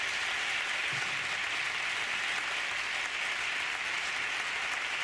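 An audience applauding, a steady even clapping of many hands.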